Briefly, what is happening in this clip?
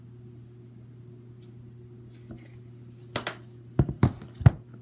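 Makeup eyeshadow palette being handled.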